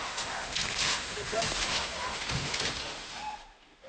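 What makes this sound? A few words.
snow crunching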